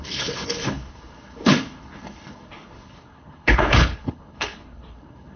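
Kitchen cabinet being opened and shut: a short sliding rush near the start, a sharp click a little later, then a louder double knock about four seconds in and a lighter click just after.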